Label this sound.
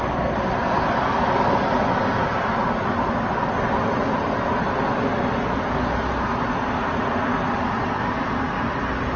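traffic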